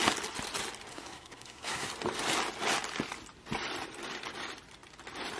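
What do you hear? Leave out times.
Tissue paper rustling and crinkling as a leather backpack is handled in its box.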